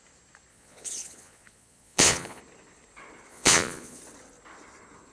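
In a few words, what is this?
shotgun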